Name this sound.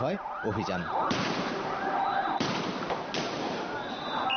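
gunfire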